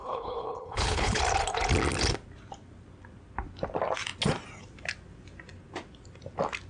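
Loud slurping of watermelon fruit punch drunk straight from a plastic bowl, lasting about a second and a half, followed by small wet mouth clicks and smacks as the mouthful is chewed and swallowed.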